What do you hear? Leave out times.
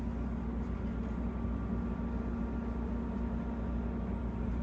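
Caltrain bilevel passenger cars rolling past at close range, a steady low rumble of wheels on the rails with a faint hum.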